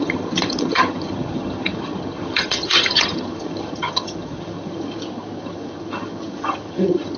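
Maltese dog on a leash moving along a carpeted hallway: scattered short, sharp clicks and rustles, bunched about a half and two and a half seconds in.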